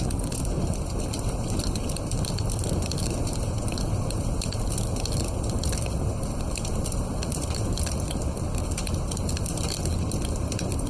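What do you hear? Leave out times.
Wood fire crackling: a steady stream of small pops and snaps over a low, even rush of flames.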